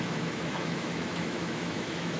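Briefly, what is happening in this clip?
Steady background drone of a running household machine: an even rushing noise over a low hum.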